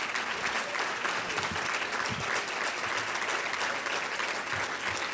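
Audience applauding: many hands clapping steadily, thick and even throughout.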